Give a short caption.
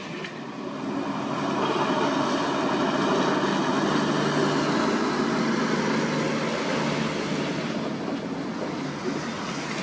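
Road traffic passing on wet asphalt: motorcycles and cars go by with tyres hissing.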